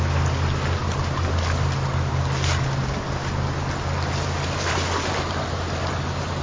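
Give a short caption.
Rain-swollen creek running fast, a steady rush of water with a low rumble underneath.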